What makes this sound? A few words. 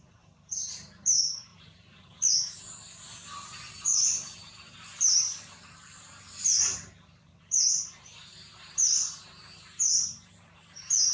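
bird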